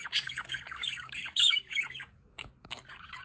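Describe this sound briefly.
A flock of budgerigars chattering and warbling continuously, with frequent sharp squawks and chirps over the top.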